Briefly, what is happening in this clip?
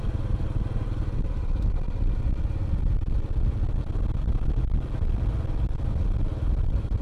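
A vehicle engine running steadily on the move, under a heavy, steady low rumble.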